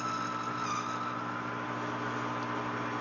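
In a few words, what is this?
metal lathe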